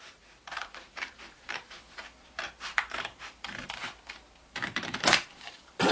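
Scissors snipping through thin pizza-box cardboard in a run of short, crisp cuts, about two a second, with a quicker, louder cluster of snips near the end.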